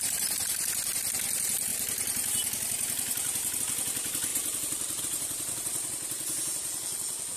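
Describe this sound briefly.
Road vehicle engines running.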